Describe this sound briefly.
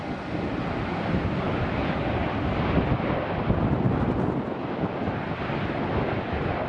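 Twin turbofan engines of a Boeing 737 freighter running steadily as it rolls along the runway: a loud, continuous jet noise that stays level.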